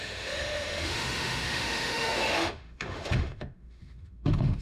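Cordless drill running into a wooden board for about two and a half seconds, then stopping suddenly. It is followed by a few sharp knocks, the loudest near the middle.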